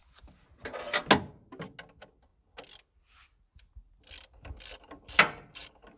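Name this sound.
fuel primer pump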